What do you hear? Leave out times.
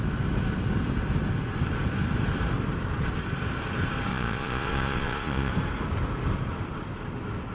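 Yamaha FZR600 inline-four motorcycle engine running steadily while riding at road speed, with heavy wind rumble on the helmet-mounted microphone.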